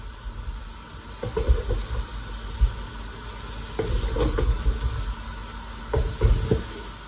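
Fresh prawns sizzling in a hot pot, fried without oil, while a wooden spoon stirs and scoops them out, scraping and knocking softly against the pot now and then.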